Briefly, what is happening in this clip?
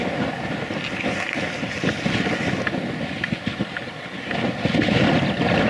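Distant steam locomotive working with its train.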